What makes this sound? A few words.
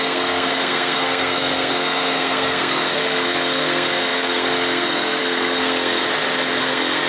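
belt sander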